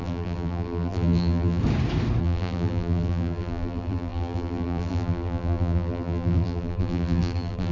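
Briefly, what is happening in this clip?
Interior noise of a Scania city bus on the move: steady engine and road rumble that swells and eases, with a few short rattles from the cabin.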